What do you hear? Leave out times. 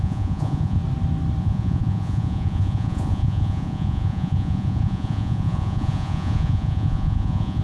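Steady low rumble of restaurant kitchen equipment running, with a constant thin hum above it and a couple of faint clinks of cookware.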